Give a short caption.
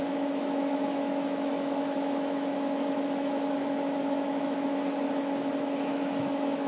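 A steady, unchanging low hum with a faint hiss behind it.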